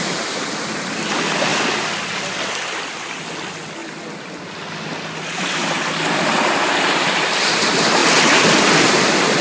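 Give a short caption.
Small ocean waves washing up onto a sandy beach and draining back.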